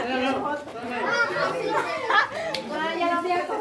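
Several people talking over one another in overlapping chatter, with one sharp click just before the end.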